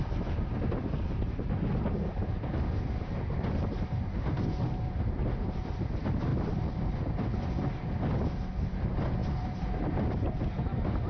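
Wind buffeting the microphone on a fast-moving panga, over the boat's outboard motor running and the hull slapping through the chop.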